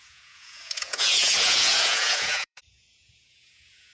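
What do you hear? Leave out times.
High-speed electric RC car making a pass.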